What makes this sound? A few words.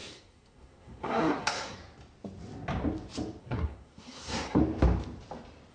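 drill, drawer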